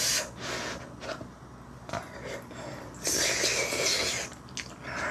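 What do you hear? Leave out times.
Close-up eating sounds of a person eating soft, wet fried rice and noodles: chewing and slurping, with a spoon and chopsticks clicking and scraping against a bowl and pot.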